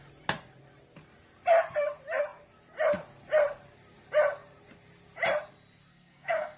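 A dog barking about eight times in a row, short barks spaced roughly half a second to a second apart. Before the barking there are a couple of sharp knocks, which fit digging tools striking the ground.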